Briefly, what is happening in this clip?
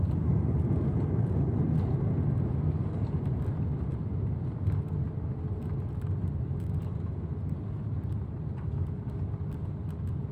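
Cabin noise of an Airbus A320 jet rolling along the runway after landing: a steady low rumble from the engines and wheels that slowly fades as the aircraft slows, with a faint steady hum showing through later on.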